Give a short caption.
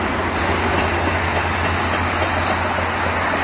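VIA Rail LRC passenger train rolling past and pulling away: a steady low rumble of wheels on rail that slowly fades.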